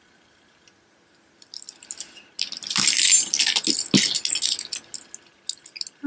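A beaded hematite necklace rattling and clicking as it is picked up and handled: a quick run of small clicks and clatters that starts about one and a half seconds in and is loudest a little past the middle.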